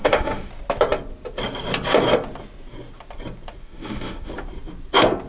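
Inspection mirror on its handle scraping and knocking against the furnace's sheet-metal burner compartment as it is slid into position: a few short scrapes and knocks, the sharpest about four and a half seconds in.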